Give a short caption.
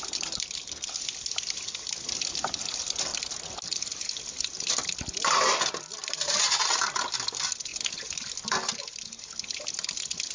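Stainless steel plates and bowls being washed by hand: water splashing and dripping as they are scrubbed and rinsed, with now and then a few louder moments as the steel dishes knock together.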